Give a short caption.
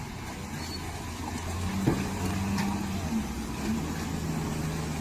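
Diesel engine of a loaded Tata tipper truck running under load as it drives through deep mud: a steady low drone whose pitch shifts slightly.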